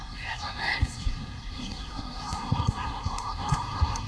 Family Park, Marsaskala, Malta - playground ambience
The rehabilitation of the closed landfill in Marsascala, used as a dumpsite in the 1970s, is one of the projects part financed by EU Funding for the rehabilitation of closed landfills in Malta & Gozo.
The Sant'Antnin Family Park is intended as a leisure area for both local and foreign visitors. The project is spread over 80 tumoli of land. In addition to the recreational park, works have also included the restoration of St. Anthony’s Chapel and the construction of a visitor centre, which serves as an education centre on waste management.
(SD702, DPA4060)
7 April 2017, 17:10